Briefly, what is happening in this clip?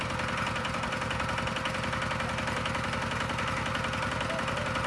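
Kubota RT110 walking tractor's single-cylinder diesel engine running steadily.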